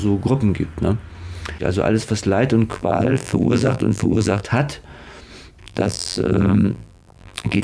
tann - ochsenbaeckerhaus
Produktion: Deutschlandradio Kultur/Norddeutscher Rundfunk 2009